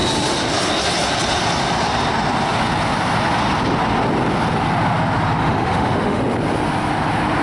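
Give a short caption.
Jet airliners passing low on approach to land: a loud, continuous engine roar.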